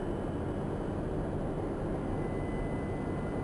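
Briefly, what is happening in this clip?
Hokuriku Shinkansen train pulling out of the platform after its doors and platform gates have closed: a steady rumble and rushing noise.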